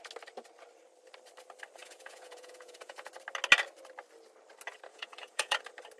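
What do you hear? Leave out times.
Stable-cleaning tool scraping and rustling through wood-shavings bedding in a stall, a busy run of small scratches and clicks.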